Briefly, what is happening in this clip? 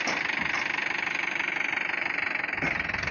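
Mahindra 575 tractor's diesel engine running steadily while it pulls a hydraulic tipping trailer with its bed raised, unloading cow dung.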